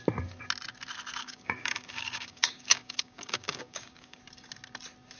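Hands working on a Grundig 2x4 Super video recorder's case: irregular clicks, taps and scrapes as the top cover comes off and the loose front panel is handled.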